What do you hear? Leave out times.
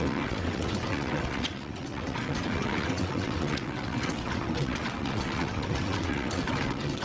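Belt-driven metal shaper running, its ram stroking back and forth as the tool cuts, with a steady rhythmic clatter of the machine and its line-shaft drive.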